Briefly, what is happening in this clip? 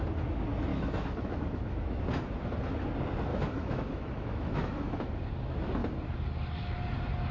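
Freight train of autorack cars passing close by: a loud, steady rumble of steel wheels on rail with irregular clicking from the wheels.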